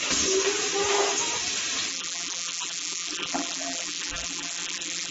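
Sliced onion and green chillies frying in oil in a metal wok, a faint steady sizzle, with a few light clicks and scrapes of the spatula.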